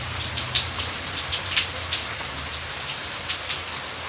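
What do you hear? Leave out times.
Heavy rain falling: a steady hiss with many sharp individual drop splashes close by. An uneven low rumble comes and goes underneath.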